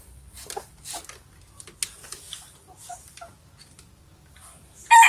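Antwerp Belgian bearded bantam rooster beginning to crow near the end: a loud, high-pitched crow that starts in short pieces and then holds. Before it there are only a few faint clicks and rustles.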